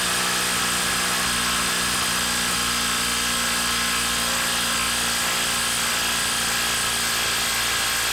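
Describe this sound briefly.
DeWalt DCF890 cordless impact wrench hammering without a break in reverse, backing a 6-inch lag bolt out of wood under heavy load. The hammering holds at a steady level and pitch throughout.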